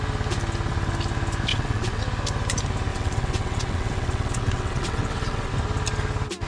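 A small engine running steadily with a fast, even throb, with scattered sharp clicks over it. The sound drops out for a moment near the end.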